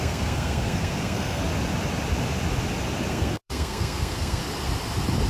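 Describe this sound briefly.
Steady rushing of large waterfalls on the Genesee River.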